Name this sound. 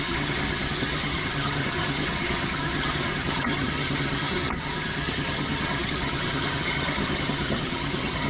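machine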